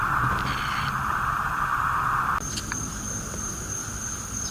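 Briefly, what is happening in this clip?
Steady buzzing insect chorus in the evening.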